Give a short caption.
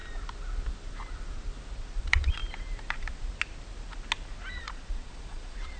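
Crows cawing now and then over a low rumble.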